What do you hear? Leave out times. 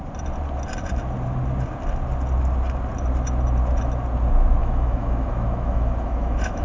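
A hedgehog eating from a feeding dish.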